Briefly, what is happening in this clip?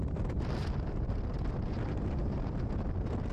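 Loud, steady wind buffeting the microphone of a moving vehicle, covering the road and engine noise.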